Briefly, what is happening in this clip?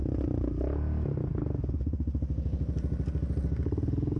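Yamaha Grizzly 700 ATV's single-cylinder engine with a slip-on exhaust, running loud as it is ridden through mud and water, its revs rising and falling with the throttle.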